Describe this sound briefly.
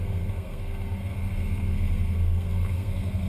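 A VW Type 2's air-cooled flat-four engine runs steadily at low speed as the van creeps along, under a continuous low rumble.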